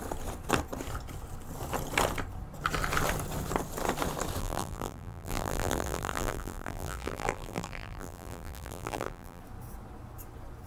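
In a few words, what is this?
puzzle pieces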